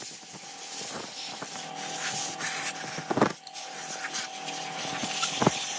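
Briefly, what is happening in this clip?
A hand tool scraping and scrubbing grime off the plastic housing parts of an old Husqvarna chainsaw, in uneven strokes with scattered clicks and knocks.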